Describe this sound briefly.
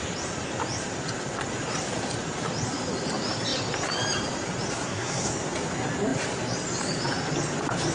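Outdoor ambience.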